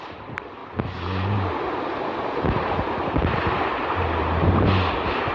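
Shallow stream rushing over rocks, a steady wash of water noise, with a few short sharp knocks about a second apart at the start and again around the middle.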